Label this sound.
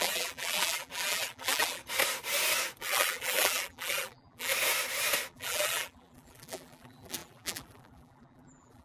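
hand tool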